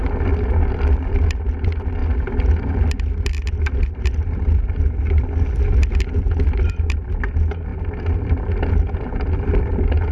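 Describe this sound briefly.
Heavy wind rumble on the microphone and the rattle of a single-speed bicycle ridden hard over rough cyclocross ground, with scattered sharp clicks and knocks from bumps.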